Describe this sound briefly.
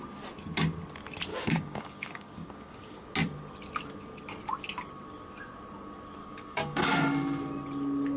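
Metal serving spoon clinking and scraping against a steel kadai and a brass plate as gravy is ladled out: a run of light clinks.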